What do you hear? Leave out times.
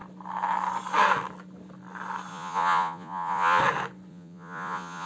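Plastic toy excavator pushed back and forth by hand over a woven rug.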